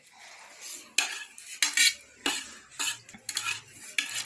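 Dishes and cutlery clinking and scraping during a meal: about half a dozen separate sharp clinks, spread irregularly.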